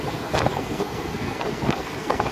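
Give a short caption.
Passenger train running at speed, its wheels clicking over rail joints under a steady rush of running noise.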